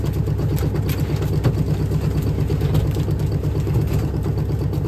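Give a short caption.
A fishing boat's engine running steadily, a constant low drone with a fast even throb.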